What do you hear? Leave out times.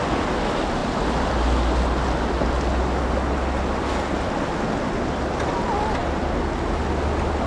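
Fast, shallow mountain river rushing over rocks around an inflatable raft, a steady noise of running water with a low rumble underneath.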